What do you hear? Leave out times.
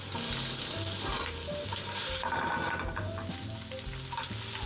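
Sliced onion sizzling in olive oil with browned garlic in a metal frying pan, tossed with metal tongs that click against the pan now and then.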